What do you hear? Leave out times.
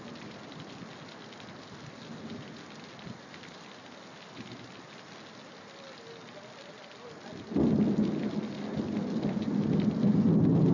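Thunder rolling over steady rain. There are three deep, drawn-out rumbles.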